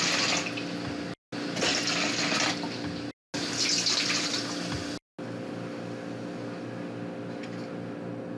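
Warm water poured from a measuring cup into a large stainless steel pot, in three stretches of splashing broken by sudden brief dropouts. After that only a steady low hum remains.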